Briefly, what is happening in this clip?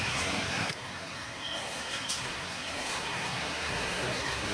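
Steady background rumble with a hiss over it.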